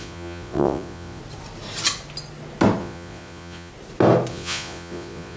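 Stainless steel cocktail shaker parts and utensils being set down on a table: five knocks and clinks, the loudest two about three and four seconds in, each with a short metallic ring.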